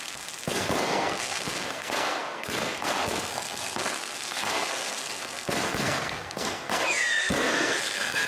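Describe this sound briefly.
Consumer fireworks going off in a dense run of bangs and crackles.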